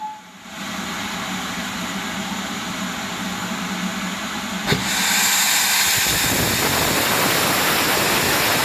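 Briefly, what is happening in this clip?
Train coaches rolling slowly with scattered clicks and knocks from the wheels and couplings.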